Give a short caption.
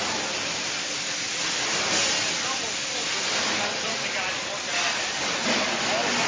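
Indistinct voices of several people talking over a steady, noisy industrial-hall background with a low hum.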